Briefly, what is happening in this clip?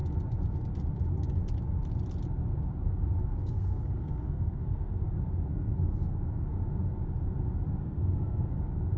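Steady road and tyre rumble inside the cabin of a Kia Sportage (NQ5) cruising on the expressway at about 95 km/h.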